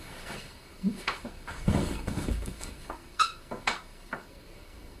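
A Chinese Crested dog giving a brief, high squeaky whine about three and a half seconds in. A few soft clicks and a low rustle come about one to two and a half seconds in.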